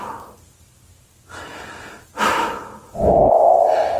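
A person's audible breathing, two short breaths a couple of seconds apart. About three seconds in, a steady mid-pitched hum-like tone starts and fades slowly.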